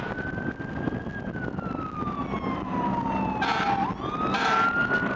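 Fire engine siren in a slow wail, rising and falling over a few seconds and sweeping back up about two-thirds of the way through. Two short horn blasts sound around that upswing, over a steady low rumble.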